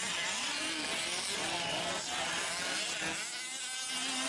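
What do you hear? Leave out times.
Several 1/5-scale gas RC short-course trucks racing together, their small two-stroke engines revving up and down, giving overlapping whines that rise and fall as each one accelerates and backs off.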